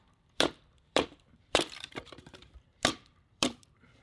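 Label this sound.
batoning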